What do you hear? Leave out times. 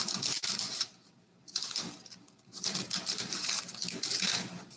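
1989 Bowman baseball cards being handled: quick papery rustling and flicking in three bursts.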